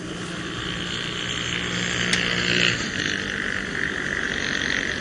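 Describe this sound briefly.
Steady outdoor background noise from a field microphone.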